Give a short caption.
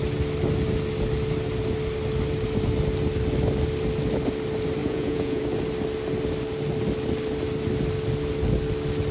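Speedboat running at speed across open water: its engine holds a steady pitched drone over the loud rush and hiss of spray and water churning along the hull.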